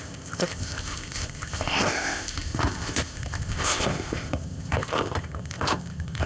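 Scattered sharp knocks and clicks as a fish lip-grip tool and other gear are handled against a plastic fishing kayak, several close together near the end, over a low steady hum.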